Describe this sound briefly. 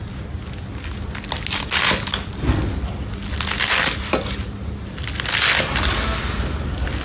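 A knife chopping through a bunch of crisp leafy green stems on a wooden chopping board.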